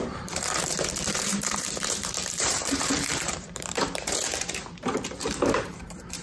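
Plastic and foil trading-card pack wrappers crinkling and tearing as they are unwrapped and handled. The crackling is densest in the first half and then comes in scattered bursts.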